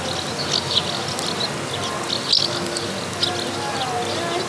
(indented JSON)
{
  "title": "SBG, Vilanova - Mañana",
  "date": "2011-08-01 11:00:00",
  "description": "Lunes por la mañana en el campo de Vilanova. Muchos pájaros, niños jugando, una radio y de fondo, los minúsculos crujidos de la paja secándose bajo un sol de justicia, tras unos días de lluvias y tiempo húmedo.",
  "latitude": "41.98",
  "longitude": "2.17",
  "timezone": "Europe/Madrid"
}